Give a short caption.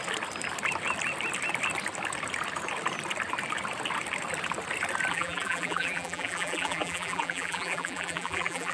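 A babbling river: a steady, even rush of running water.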